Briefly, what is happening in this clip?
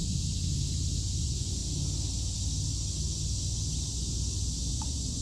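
Steady outdoor ambience.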